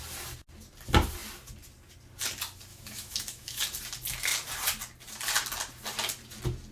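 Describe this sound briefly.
A trading-card pack's wrapper being torn open and rustled by hand. The packs tear apart easily.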